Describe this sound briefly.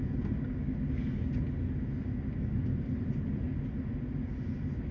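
Steady low rumble and hum inside the cabin of a stationary airliner, the engines and air conditioning still running.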